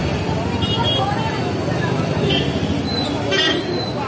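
Busy street traffic: motorbikes and cars passing with a crowd talking, and a couple of brief horn toots.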